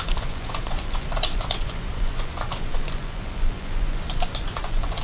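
Computer keyboard typing: a quick, uneven run of quiet keystrokes as a short phrase is typed out.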